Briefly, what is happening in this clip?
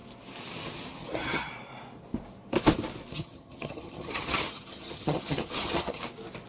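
Toy boxes and packaging being handled: rustling and scraping.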